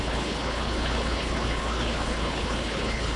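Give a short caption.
Wood-Mizer LT40 bandsaw mill running under load, its band blade sawing through white pine with a steady hiss over the engine.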